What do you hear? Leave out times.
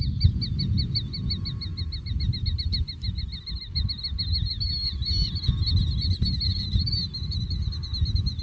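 A shorebird calling in a long, rapid, unbroken series of high, evenly spaced notes. Under it runs a loud low rumble of wind on the microphone.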